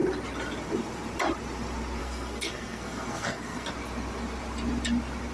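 Excavator's diesel engine running steadily while it holds a concrete pipe slung on a chain, with a few sharp clicks spaced a second or so apart.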